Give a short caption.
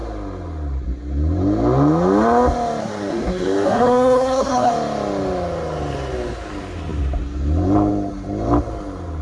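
Kia Stinger GT's twin-turbo V6 with a Bastuck aftermarket exhaust, first coming closer and settling to a steady low idle.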